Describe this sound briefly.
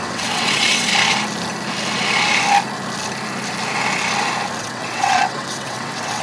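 Wood turning: a hand-held chisel scraping and shaving a small wooden skittle spinning on a lathe, in bursts of cutting noise.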